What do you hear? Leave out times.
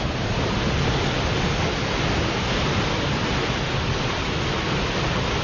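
Steady rush of a tall waterfall in heavy flow, crashing into the pool below.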